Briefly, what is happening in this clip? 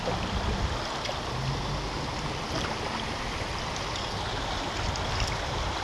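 Steady rush of flowing creek water running high.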